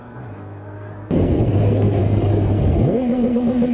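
Motorcycle engine running steadily from the rider's own bike, then after about a second the sound jumps much louder with wind rushing over the microphone. Near the end the engine note climbs sharply and holds high as the bike accelerates.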